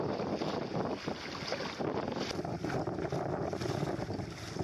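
Wind buffeting the microphone over water washing and splashing against the hull of a boat under way.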